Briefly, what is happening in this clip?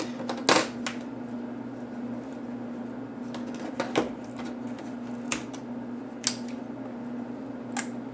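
Laptop LCD panel being taken apart: plastic backlight sheets and a thin metal frame click, tap and rattle as they are handled.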